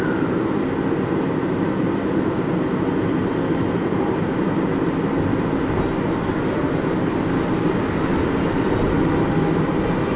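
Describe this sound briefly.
Interior running sound of a Hitachi-built Disney Resort Line Series 10 (Type-X) rubber-tyred straddle monorail car underway.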